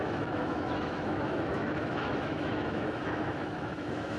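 Jet airliner's engines running steadily as it rolls along the runway, heard through the terminal window glass, with a faint steady hum under the engine noise.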